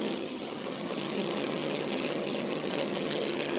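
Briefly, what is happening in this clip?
A motor-driven cutting machine running steadily.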